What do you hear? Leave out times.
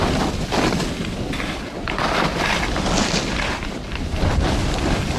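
Wind rushing over the microphone of a skier moving downhill, mixed with the hiss and scrape of skis turning on packed snow.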